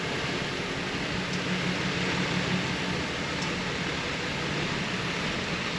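Truck engine running steadily at low speed with road noise, heard from inside the cab: an even drone with a constant low hum.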